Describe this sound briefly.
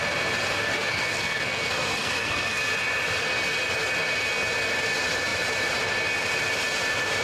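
F-4EJ Phantom jets' twin J79 turbojet engines running at idle on the apron: a steady jet roar carrying a constant high whine.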